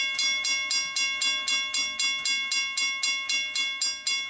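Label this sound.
steam locomotive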